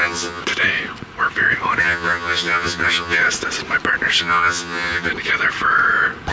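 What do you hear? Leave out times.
Whispered speech: a person talking quietly in a hushed voice.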